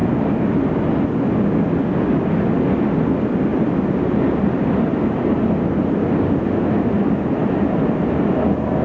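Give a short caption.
A freight train's wagons rolling past, with a steady rumble of wheels on the rails.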